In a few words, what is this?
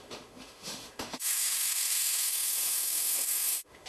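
shaken kibble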